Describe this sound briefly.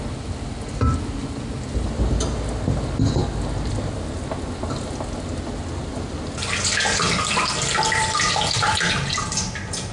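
A few light metal clinks of tongs against a stainless steel pot.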